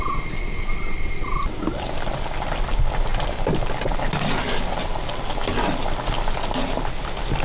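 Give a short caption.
Jackfruit seed curry sizzling in an iron kadai over a wood fire.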